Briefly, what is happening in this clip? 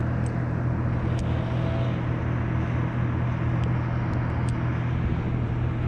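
A steady, unchanging engine drone.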